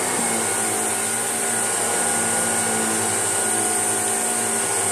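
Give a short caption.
Shark upright vacuum cleaner switched on and run steadily over a rug, its motor giving a loud whirring hiss.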